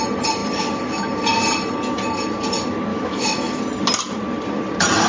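Metallic clinks and taps of a steel spanner against the steel clamping fixture holding a pressed cylinder half, with a sharper knock about four seconds in, over a steady machine hum. Near the end the machine noise gets louder.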